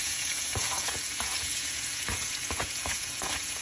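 Raw chicken pieces sizzling as they hit hot bacon grease in a frying pan, a steady hiss broken by scattered sharp clicks and pops as the pieces are pushed around with a fork.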